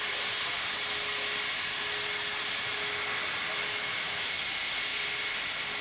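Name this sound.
jet engine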